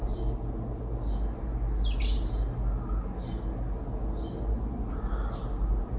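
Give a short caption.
Birds chirping.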